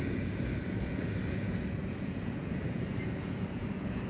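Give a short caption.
Double-stack intermodal container train's well cars rolling past.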